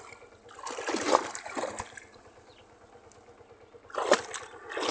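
Shallow water splashing and sloshing in three bursts: once at the start, longer about a second in, and again near the end. A bamboo plunge basket is being pressed down into the water to trap fish, with the fisherman wading around it.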